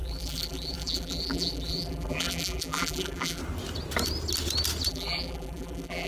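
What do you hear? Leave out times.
A small songbird singing repeated phrases of four to six quick high chirps, with a few sharp clicks of a metal knife and wooden spoon against a cast-iron Dutch oven as dough is spooned in.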